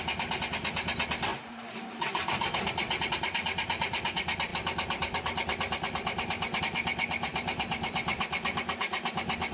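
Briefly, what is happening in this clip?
Hydraulic breaker on a Volvo EC240B LC excavator hammering broken rubble in rapid, steady blows, with the excavator's diesel engine running beneath.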